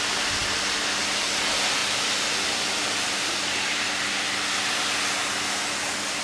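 Beef stock simmering and sizzling in a hot frying pan over browned onions, a steady hiss. The stock has just been poured in and the heat turned down.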